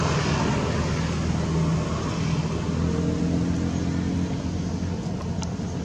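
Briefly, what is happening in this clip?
Steady rumble of road traffic, a motor vehicle's engine hum running throughout.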